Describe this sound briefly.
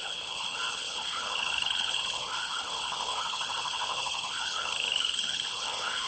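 A chorus of frogs calling.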